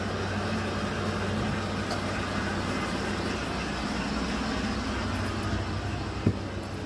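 Ford F-150's engine idling steadily, running after a fresh automatic transmission fluid and filter change. Two brief knocks sound near the end.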